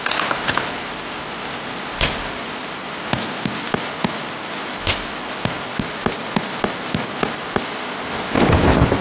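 Steady hiss of rain with a series of sharp single clicks, about fifteen, scattered through the middle, and a short burst of crackling rustle near the end.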